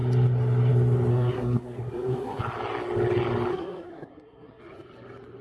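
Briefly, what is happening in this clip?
Aerobatic biplane's propeller engine droning overhead with a steady note.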